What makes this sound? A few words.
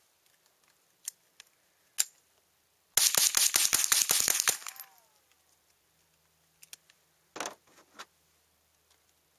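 rifle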